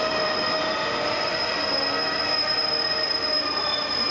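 Blue sleeper-train coaches rolling along the platform track, their wheels squealing in several steady, high, ringing tones over the rumble of the running gear.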